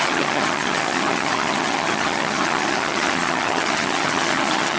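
Shallow, rocky river running fast over stones: a steady rush of water.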